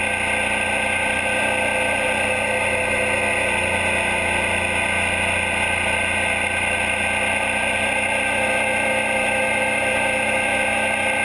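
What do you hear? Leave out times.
2012 Suzuki DL650 V-Strom's 645 cc V-twin engine running steadily at cruising speed, heard close up from the engine guard, over wind and road noise.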